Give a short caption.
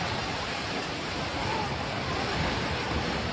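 Voices of a crowd of people over a loud, steady rushing roar, during a strong earthquake.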